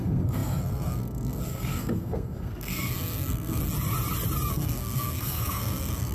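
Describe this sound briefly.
Fishing reel under load from a hooked fish, its drag squealing and its gears ratcheting.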